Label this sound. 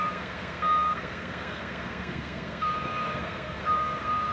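backup alarm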